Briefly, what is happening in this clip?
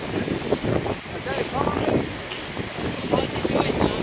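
Wind buffeting the microphone over the steady wash of surf breaking on a pebble beach.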